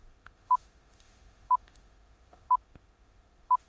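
Quiz countdown timer beeping: four short, identical beeps of one steady pitch, one each second, counting down the answer time.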